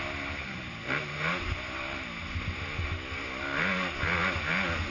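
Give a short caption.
Motocross bike engine revving up and down over and over as the rider accelerates, shifts and backs off around a dirt track, heard from a helmet-mounted camera.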